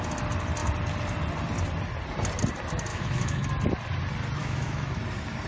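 Ride noise aboard an electric campus shuttle: a steady rumble of tyres on a concrete road, with wind and a low hum. Two short knocks come a little under halfway and about two-thirds of the way through.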